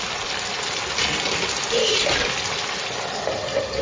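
Chicken, mushroom and capsicum curry sizzling in a non-stick frying pan, with a louder scrape about two seconds in. Near the end a glass lid is set on the pan with a couple of light clicks.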